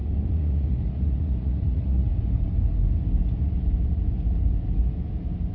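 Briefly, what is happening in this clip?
Airbus A320 cabin noise while taxiing: a steady low rumble from the jet engines and the rolling airliner.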